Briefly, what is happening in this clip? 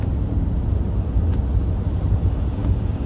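Steady low rumble of a van's engine and tyres on a wet motorway, heard from inside the cab.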